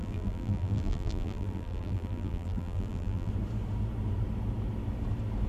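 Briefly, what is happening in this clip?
Steady low rumble of a car driving slowly along a rough single-track road, heard from inside the cabin: engine and tyre drone with a few steady engine tones over it. A few brief ticks and rattles come and go.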